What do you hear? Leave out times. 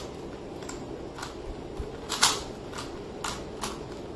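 A 3x3 Rubik's cube being turned by hand during a solve: its plastic layers click as they turn, in irregular runs of quick clicks with short pauses between.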